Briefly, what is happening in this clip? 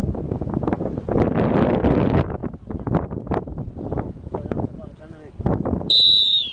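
Wind buffeting the microphone in gusts over choppy sea water.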